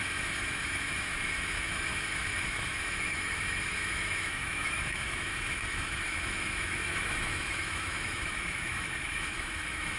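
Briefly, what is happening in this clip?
A Honda scooter's small single-cylinder engine running steadily at cruising speed, mixed with road and wind noise as it rides along.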